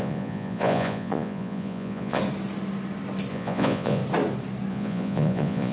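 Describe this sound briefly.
Scattered clicks and light knocks of small scooter parts, the plastic pin locks and screws from the body panels, being handled and set down.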